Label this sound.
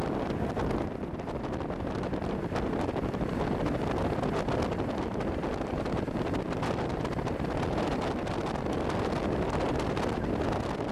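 vehicle wind noise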